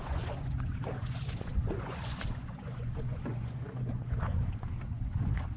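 Shallow seawater sloshing and splashing close to the microphone, with scattered short splashes and wind rumbling on the microphone. A faint steady low hum runs underneath.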